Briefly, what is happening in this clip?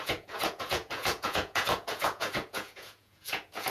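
A deck of oracle cards being shuffled by hand, overhand.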